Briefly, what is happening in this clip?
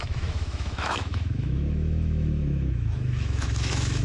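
A dirt-bike engine running at a low idle.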